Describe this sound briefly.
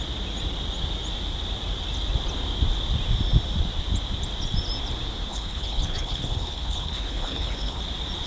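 Wind buffeting the microphone in uneven gusts, over a steady high-pitched drone.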